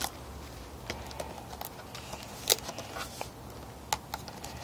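Scattered light clicks and taps of handling, irregular, with one sharper click a little before the middle.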